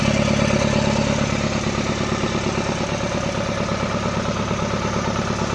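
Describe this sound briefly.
Toyota Dyna truck engine, rigged to power a homemade rice mill, running steadily.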